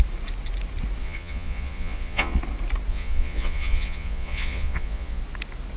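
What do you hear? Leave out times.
Water splashing and lapping around a kayak, with low wind rumble on the microphone.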